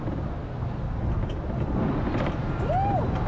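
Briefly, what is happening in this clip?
Arrow mine train roller coaster running along its steel track, its wheels giving a steady, loud rumble, heard from the front car.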